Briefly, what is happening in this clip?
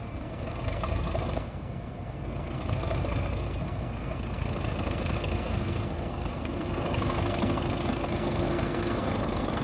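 Class 37 diesel locomotive 37516.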